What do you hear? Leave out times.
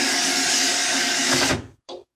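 Cordless drill driving self-tapping screws into the lock keeper on a vinyl window sash.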